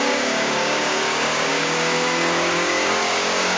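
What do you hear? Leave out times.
Ford 347 stroker small-block V8 running on an engine dyno: it idles.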